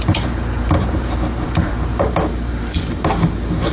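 Small plastic clicks and taps from a Transformers Rippersnapper action figure being handled as its guns are pegged onto its sides: about eight irregular clicks, the sharpest just before three seconds in.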